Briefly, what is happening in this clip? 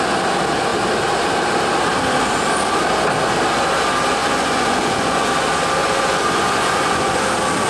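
Diesel engine of an excavator on a dredging barge running steadily under load as its hydraulic arm pushes the bucket through the water to move the barge.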